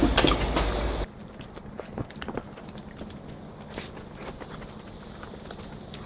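A bite into a toasted-bread potato-egg salad sandwich, with a couple of crisp cracks, cut off abruptly about a second in; then quiet room tone with a few faint small clicks.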